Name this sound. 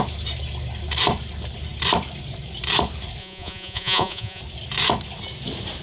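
cleaver chopping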